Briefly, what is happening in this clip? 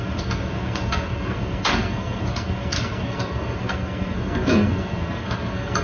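Irregular metallic clicks and clinks of tools and hands working on a fan motor's hub and mount.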